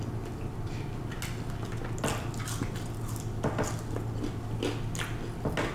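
Close-miked sounds of a person eating french fries: wet chewing and short lip smacks and clicks, scattered irregularly.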